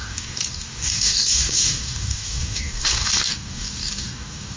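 Dry leaf litter and foliage rustling and crinkling in several short spells, the loudest around one and three seconds in, over a steady low rumble.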